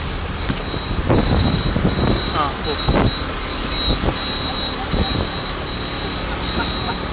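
Steady engine and road rumble of a moving car heard from inside the cabin, with a thin, steady high-pitched whine. Short bursts of voices come between about one and three seconds in.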